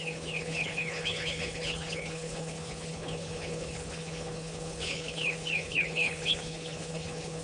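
Bird calling: a series of short, down-slurred whistled notes, fading after the first couple of seconds and returning in a louder bout about five seconds in, over a steady low hum.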